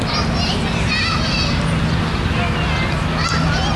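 Distant high-pitched shouts, three short bursts, over a steady low hum, with one sharp click near the end.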